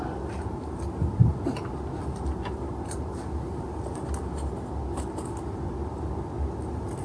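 Light clicks and taps of a toy garbage truck and toy trash cans being handled, with a soft thump about a second in and a sharper click near the end.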